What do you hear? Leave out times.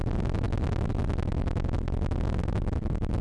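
Bell UH-1 Huey helicopter in flight heard from inside the cockpit: loud, steady rotor and gas-turbine engine noise, deepest and strongest in the low range, with no let-up.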